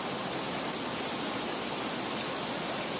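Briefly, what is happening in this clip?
Cobblestones pouring and sliding down a pile in one continuous rush of many stones, a loud steady noise without breaks or single distinct knocks.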